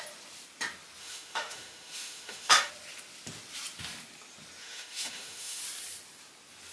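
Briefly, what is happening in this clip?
Scattered knocks and scrapes of a new timber floor joist being shifted by hand on its stone wall bearings. The knocks come in small clusters.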